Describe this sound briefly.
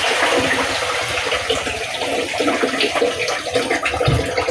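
Water running steadily, filling a container.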